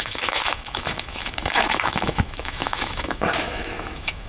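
Pokémon card booster pack's foil wrapper being torn open and crinkled by hand: a quick run of sharp crackles that thins to a fainter rustle after about three seconds.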